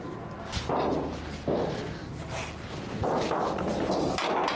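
Bird-cage tray being handled and set down on a tiled floor: scraping and shuffling, a dull thump about three seconds in, and a few sharp clicks near the end.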